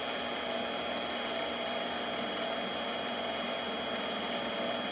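Mini lathe running steadily with a steady high whine while its cutter takes a light facing cut across a spinning steel disc. The lathe is new and still being broken in.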